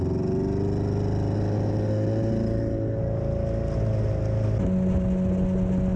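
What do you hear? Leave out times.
Yamaha 15 hp outboard motor speeding up.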